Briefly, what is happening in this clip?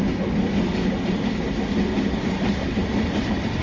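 A long freight train of aggregate hopper wagons rolling past, its wheels clattering steadily over the rail joints.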